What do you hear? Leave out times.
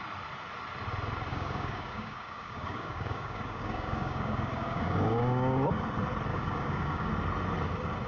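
Motorcycle riding at low speed, its engine running under a steady wash of road and wind noise.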